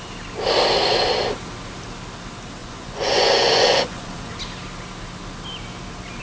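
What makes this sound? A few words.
bear huff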